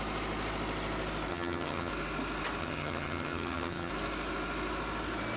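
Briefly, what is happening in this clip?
Heavy diesel engine of earth-moving machinery running steadily, its low note shifting a few times as the load changes.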